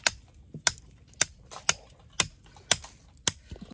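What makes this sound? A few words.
knocks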